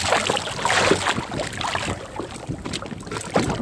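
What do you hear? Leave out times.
Choppy sea water slapping and splashing against a kayak's hull, with wind on the microphone.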